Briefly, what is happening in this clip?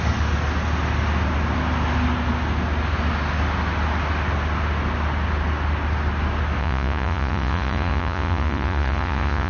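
Steady road traffic noise: a constant low rumble with tyre and engine hiss, no single vehicle standing out.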